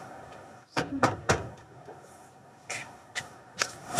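Footsteps on paving with small clicks: a few light, sharp knocks spaced irregularly, clustered about a second in and again near the end, over a quiet background.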